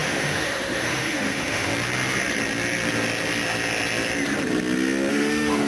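Two-stroke motorcycle engine held at high revs during a burnout, the rear tyre spinning on grass. The revs climb higher about four seconds in.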